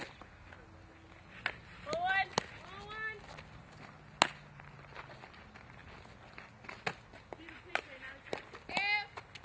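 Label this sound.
softball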